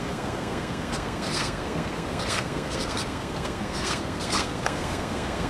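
Red felt-tip marker writing figures on a white board: a series of short, faint scratchy strokes with brief pauses between them.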